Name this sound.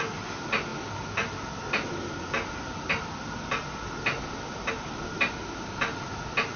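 ticking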